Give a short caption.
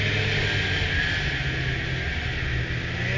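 Snowmobile engine running under way, heard from the seat.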